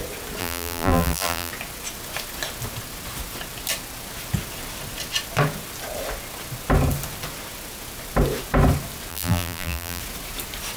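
Irregular knocks and rattles of a wooden dresser drawer and its metal handle as a Yorkshire terrier jumps up, pawing and tugging at a cloth bag hanging from the handle. There are about ten knocks, some in quick pairs.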